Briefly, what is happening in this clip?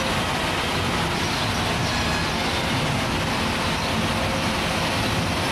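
Steady rushing of running water from the garden's fountains and cascades, an even hiss that does not rise or fall.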